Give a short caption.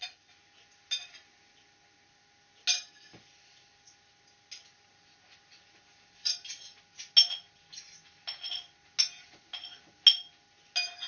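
Cardboard camera box being handled and its flaps folded shut.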